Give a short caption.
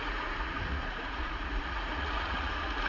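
The River Derwent running high and fast: a steady rush of moving water past a canoe.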